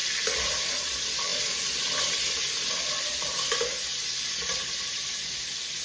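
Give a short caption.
Onions frying in hot oil in a pot, a steady sizzle, while a spatula stirs them and knocks against the pot a few times.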